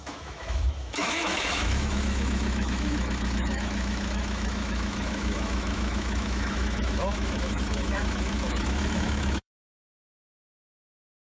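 A car engine starts about a second in, then idles steadily.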